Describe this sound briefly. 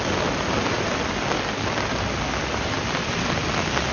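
Heavy typhoon rain pouring steadily, a dense even wash of rain noise.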